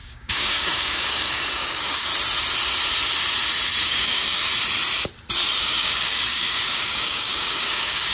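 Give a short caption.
Harbor Freight paint gun spraying a coat of primer: two long passes of steady, loud air hiss.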